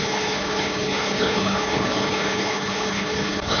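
Steady hum of a Codatto MBY 2214 panel bender standing by, a mix of several steady tones, with faint voices behind it. Just before the end a louder rush of noise starts.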